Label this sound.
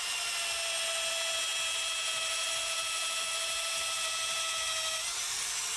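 power drill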